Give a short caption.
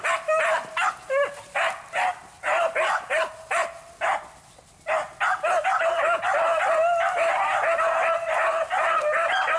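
A pack of rabbit-hunting dogs, an old dog and several young pups, barking and yipping together in a near-constant chorus as they run a rabbit's track.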